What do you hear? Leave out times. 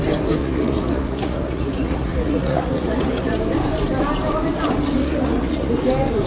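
Indistinct voices in the background with the small scrapes and clicks of a knife and fork cutting meat on a wooden serving board.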